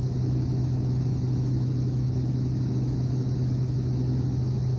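Steady cabin drone of a Cessna 208 Grand Caravan EX in level cruise: its turboprop engine and propeller running at a constant setting, a low even hum with hiss above it.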